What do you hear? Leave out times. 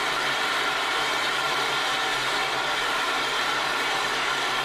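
SECR O1 class steam locomotive standing with steam hissing steadily.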